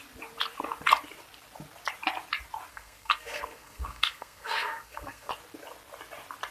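Close-up eating sounds of rice and egg curry eaten by hand: chewing and wet mouth noises, with fingers squishing rice into the curry on the plate. Faint, irregular short clicks.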